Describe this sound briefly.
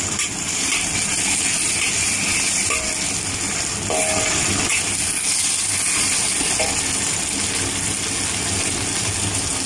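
Minced garlic sizzling gently in oil in a wok, with a metal spatula stirring and clicking against the pan now and then.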